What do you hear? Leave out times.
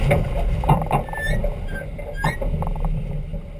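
Farr 40 racing yacht's rigging during a spinnaker drop: scattered knocks and clicks with short squeaks from lines and fittings, over a steady rush of wind and water.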